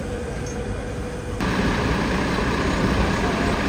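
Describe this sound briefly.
Outdoor street ambience.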